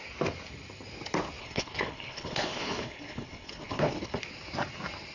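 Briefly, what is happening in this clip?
Packing tape on a cardboard box being slit and torn open, with the cardboard flaps handled and pulled apart: a run of irregular crackles, rips, rustles and sharp knocks.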